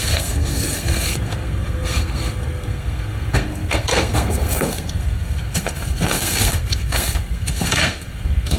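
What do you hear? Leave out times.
A painted wooden board being handled and turned on craft paper: soft rubbing and rustling with a few light knocks.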